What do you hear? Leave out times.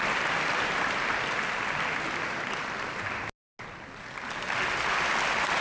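Concert-hall audience applauding, starting all at once and holding steady.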